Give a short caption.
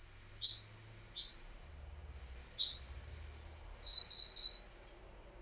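Small songbirds chirping and singing.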